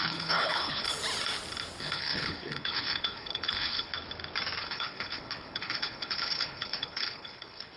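Irregular sharp clicking and ticking, a few clicks a second, fading away toward the end.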